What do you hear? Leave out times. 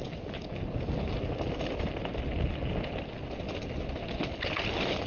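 Mountain bike descending a rocky dirt trail: a steady rumble and crunch of tyres over dirt and loose stones with the bike rattling, and a few sharp knocks as it hits rocks.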